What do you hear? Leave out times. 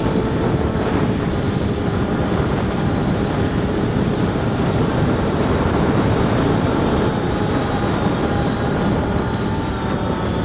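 Electric motor and propeller of a Volantex Ranger 757-3 RC plane (3715 brushless outrunner with a 1060 prop) whining steadily on a landing approach.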